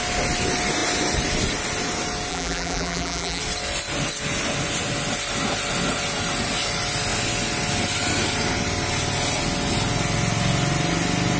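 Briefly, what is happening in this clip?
Pressure washer jet spraying water onto a vehicle's tyre and wheel arch: a steady hiss of spray and splashing, with a steady hum from the washer running underneath.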